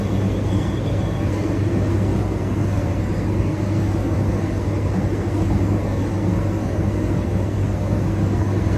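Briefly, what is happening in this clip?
Steady low hum and rumble of room background noise, unchanging throughout.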